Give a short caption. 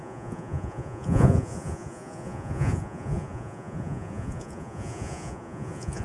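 Soft rustling and irregular low bumps of clothing and handling against a clip-on microphone.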